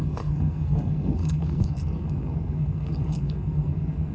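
A cat purring steadily and close up, a continuous low rumble, with a few faint clicks.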